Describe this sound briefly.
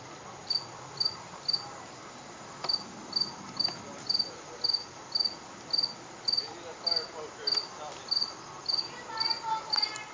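A cricket chirping.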